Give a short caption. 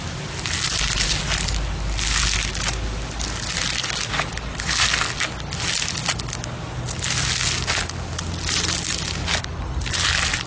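Floam, slime packed with tiny foam beads, squeezed and pressed by fingers in a plastic tub.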